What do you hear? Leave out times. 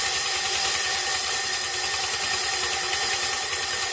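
Vertical band sawmill running steadily while a log slab is fed through its blade: an even machine drone with a steady high whine.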